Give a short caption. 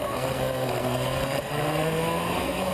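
Yamaha KT100S 100cc single-cylinder two-stroke kart engine at racing speed, heard onboard.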